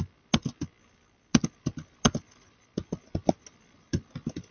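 Computer keys being typed, an irregular run of short, sharp clicks as numbers are entered.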